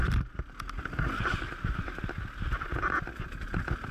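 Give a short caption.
Dirt bike engine running on a rough woodland singletrack, its loudness rising and falling with the throttle, with frequent knocks and rattles as the bike bounces over the uneven ground.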